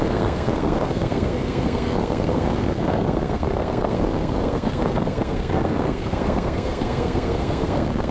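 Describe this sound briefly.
Loud, steady wind rush buffeting the microphone of a sport motorcycle riding at highway speed, with the bike's running and road noise underneath.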